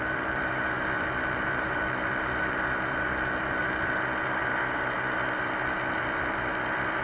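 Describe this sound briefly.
Paramotor engine and propeller running steadily in flight, holding one even pitch throughout.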